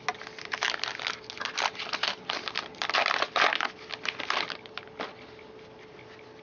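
Paper-and-foil trading card pack wrapper being torn open and crinkled by hand, in a quick run of crackles that is loudest about halfway through. Near the end it gives way to faint light rustles of the cards being handled.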